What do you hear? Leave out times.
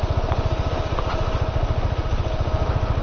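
Motorcycle engine running steadily under way on a rough mountain road, with heavy low rumble.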